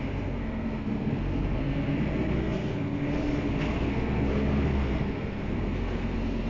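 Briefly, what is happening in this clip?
Mercedes-Benz Citaro city bus engine idling at a stop, with a thin high whine that comes and goes.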